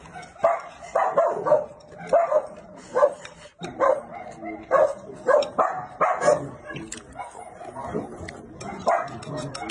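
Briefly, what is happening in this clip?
A dog barking over and over, in runs of barks with short pauses between.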